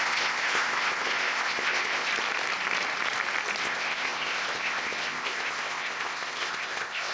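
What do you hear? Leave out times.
Audience applauding steadily, the dense, even clatter of many hands clapping.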